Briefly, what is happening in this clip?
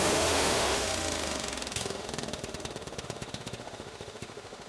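Briggs & Stratton single-cylinder engine with a see-through head, running at full throttle on nitromethane with a loud, steady note.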